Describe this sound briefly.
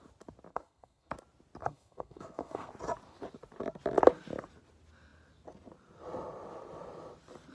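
Handling noise on a phone's microphone: rubbing, scrapes and clicks as the phone is moved about.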